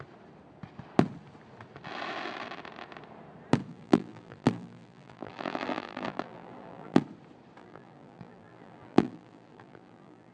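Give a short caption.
Aerial firework shells bursting in a finale.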